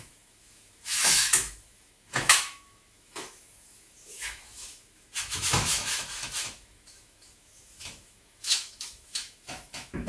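Knocks, clicks and short scrapes from handling the parts of a Qicycle EF1 Plus folding electric bike: the seat post is slid down into the frame tube, and the folding handlebar stem is raised near the end.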